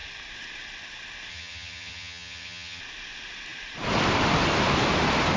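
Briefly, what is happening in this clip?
Steady rushing water noise.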